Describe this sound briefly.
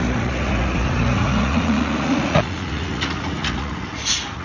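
1987 Mitsubishi Fuso truck's diesel engine running as the truck moves off, revving up and falling back several times.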